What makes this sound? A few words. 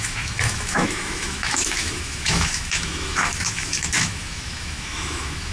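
footsteps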